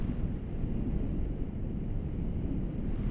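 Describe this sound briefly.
Wind rushing over the action camera's microphone in paragliding flight: a steady loud rumble, with gusts of brighter hiss swelling now and then.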